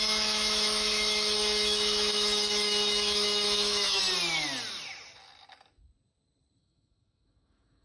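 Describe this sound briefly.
T-Motor F1507 2800kv brushless motor spinning a 7x4 carbon folding prop on a thrust-test stand.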